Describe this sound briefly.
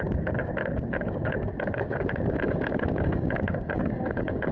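Wind rushing over a body-worn camera's microphone as the wearer moves, with a rapid, irregular clatter of sharp clicks throughout.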